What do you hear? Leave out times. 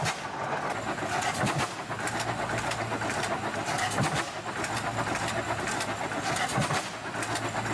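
Early Hart-Parr tractor's two-cylinder engine running, its exhaust firing in sharp, unevenly spaced beats.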